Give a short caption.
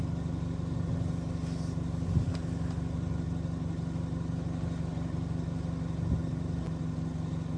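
A steady low mechanical hum, like an engine running, holding two steady low tones throughout.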